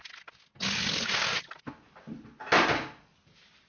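Water poured from a bucket splashing onto the bare glass bottom of an empty aquarium, in two gushes: a longer one about a second in and a shorter one near three seconds.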